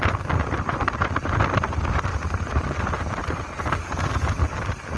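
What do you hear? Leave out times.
Wind buffeting the microphone of a moving vehicle, a steady rushing with quick flutters over low engine and road noise.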